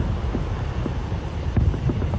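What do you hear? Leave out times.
Distant fireworks going off.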